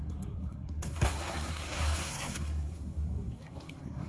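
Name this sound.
splash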